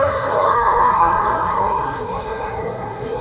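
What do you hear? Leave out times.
Fire truck siren sounding one long tone whose pitch falls slowly and steadily throughout.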